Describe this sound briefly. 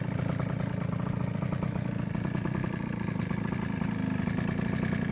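49cc two-stroke pocket bike engine idling steadily, its pitch wavering slightly.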